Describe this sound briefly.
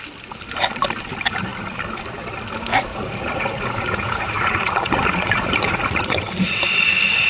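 Scuba diver breathing underwater through a regulator.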